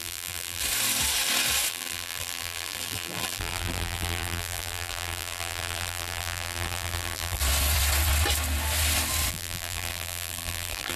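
Cassava leaves and flowers sizzling steadily as they are stir-fried in a pan, with a few sharp clicks of the spatula against the pan in the second half.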